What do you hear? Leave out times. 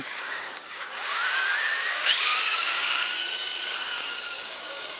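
The motor and drivetrain of an 8x8 radio-controlled truck whining as the truck drives.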